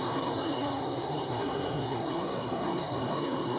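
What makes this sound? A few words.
RC helicopter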